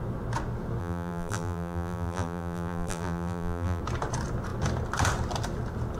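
Scattered small clicks and taps of laptop parts, sheet metal and plastic, being handled and pried apart, with one louder clack about five seconds in. A steady low hum runs underneath.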